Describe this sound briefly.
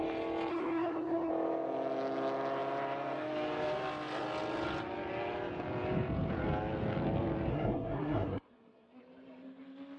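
Sports sedan race car engines at full throttle on track, their notes rising and falling through gear changes and passes.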